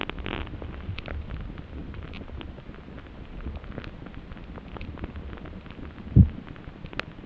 Vaikutėnai, Lithuania, melting snow
Vaikutenai mound. Little islands of last snow melting on the sun. Contact microphones buried under the snow...